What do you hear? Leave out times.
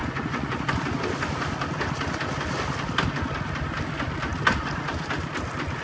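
HINOTA two-wheel walking tractor's single-cylinder diesel engine running steadily with a rapid putter as it drives its trailer along a dirt track.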